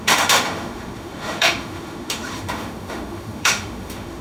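Stainless steel pots and a metal utensil clinking and tapping on the stove: a handful of short, sharp metal clinks, spaced irregularly.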